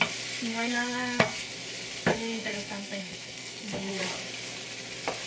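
Food sizzling in a frying pan while it is stirred with a wooden spatula, with several sharp knocks of the spatula against the pan. Between the knocks come a few short, low held tones, like quiet humming.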